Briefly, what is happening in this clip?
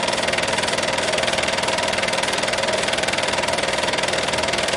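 Home-movie film projector running: a steady mechanical whir with a constant hum, unchanging throughout.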